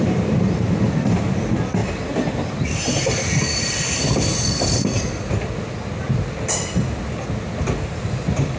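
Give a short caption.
Passenger train coaches running along the track, heard from a coach window: irregular knocks and clicks of the wheels over the rails.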